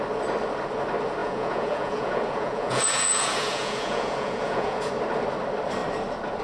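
Vulcan diesel railcar Rm 51 running at the platform, a steady drone. About two and a half seconds in comes a brief loud hiss with a high squeal, and the sound grows a little louder near the end.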